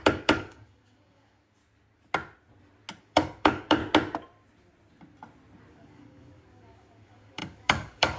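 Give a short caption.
Carpentry work on a wardrobe drawer fitted with ball-bearing metal slides.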